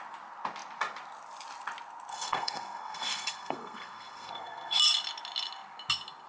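A cat clawing a fabric sofa, a dry ripping scratch in short strokes, mixed with small taps of chopsticks on a ceramic bowl. About four and a half seconds in comes a loud ringing clink of tableware, then a knock on the wooden table.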